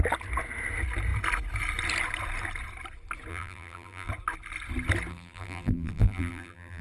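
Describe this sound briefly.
Seawater rushing, gurgling and splashing against a camera's waterproof housing as it goes under and breaks the surface in choppy water beside a boat's hull, with a low rumble that comes and goes.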